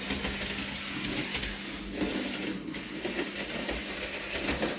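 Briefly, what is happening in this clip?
Bachmann Rheneas narrow-gauge model locomotive running on its track: a steady hum from its small electric motor, with a few light clicks scattered through.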